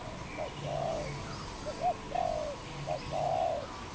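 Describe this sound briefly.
Spotted dove cooing: short soft coos repeated in groups of two or three. Faint chirps from small birds sound in the background.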